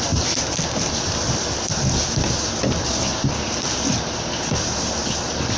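Crunchy foam-bead slime being squeezed and stretched by hand, giving irregular short pops and crackles.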